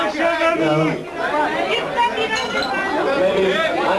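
Crowd chatter: many people talking loudly at once in a large, crowded room, the voices overlapping with no single one standing out.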